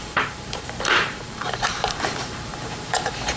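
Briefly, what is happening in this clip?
Scattered small clicks and taps of a plastic micro-USB cord and plug being handled against a plastic mirror body while the plug is fitted to the mirror's charging port.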